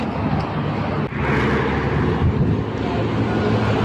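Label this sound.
road traffic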